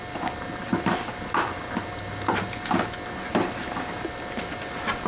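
Scattered light clicks and taps of small objects being handled, about eight in all, with the sharpest about a second in, over a faint steady hum.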